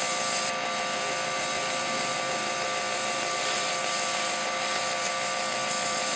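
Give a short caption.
A 2000 psi pressure washer running steadily, its motor giving a constant hum, with the hiss of the water spray swelling and fading a few times.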